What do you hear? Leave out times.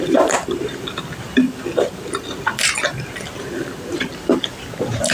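A person chewing a mouthful of spicy momo dumpling: quiet, irregular wet smacks and clicks of the mouth.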